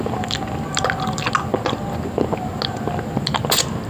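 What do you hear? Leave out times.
A person chewing and biting roti with chicken curry, with a steady run of wet mouth sounds and many short, sharp clicks.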